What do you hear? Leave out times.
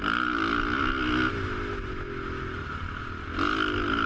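Dirt bike engine heard from on the bike, repeatedly revving up hard and backing off as it is ridden around a motocross track, with wind rushing over the microphone.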